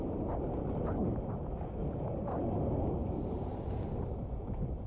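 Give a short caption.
Sea surf washing and breaking against rocks, a dense steady rumble with wind on the microphone.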